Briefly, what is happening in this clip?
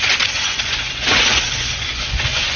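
Groceries in plastic shopping bags rustling and being set down in an SUV's cargo area.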